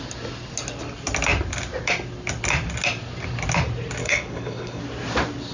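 SMC U42 ceiling fan running with a low steady hum and a series of sharp ticks about every half second, stopping a little past the middle.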